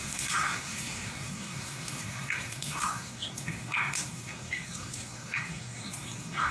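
Cooking oil poured from a plastic can into an iron kadai, the can glugging a few times as air gets in, amid short sharp clicks and crackles.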